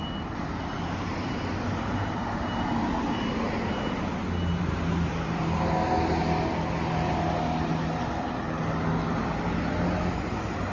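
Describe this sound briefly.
Road traffic: vehicle engines running and passing.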